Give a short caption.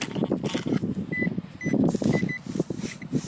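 Metal detector sounding a run of short high beeps, in little groups, over loud crunching and scraping of dry grass and soil close to the microphone.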